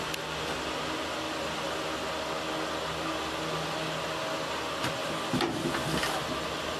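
Steady whir of an electric fan running, with a few short clicks and knocks about four and a half to five and a half seconds in as a clear plastic jar is picked up and handled.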